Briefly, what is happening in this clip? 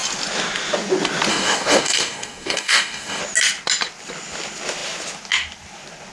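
Scattered light clicks and taps of a screwdriver and the metal carburetor body being handled while a soft brass fitting is screwed into an Edelbrock Performer carburetor.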